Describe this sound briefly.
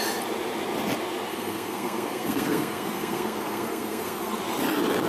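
A paintbrush dragging oil paint across canvas in a few soft strokes, over a steady hum.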